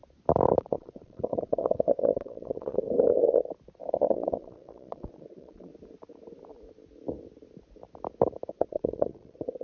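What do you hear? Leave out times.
Human stomach growling from hunger, close to the microphone: scattered small gurgles and pops.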